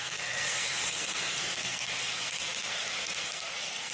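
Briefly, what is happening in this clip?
KATO N-scale model trains of the JR Kyushu 885 and 883 series running on plastic double track: a steady rushing hiss of wheels and motors that swells as the first train rolls past close by, dies down.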